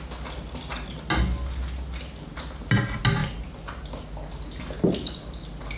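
Wooden chopsticks knocking and scraping against a frying pan full of instant noodles, a few sharp clicks with the loudest pair about two and a half seconds in, between quiet chewing.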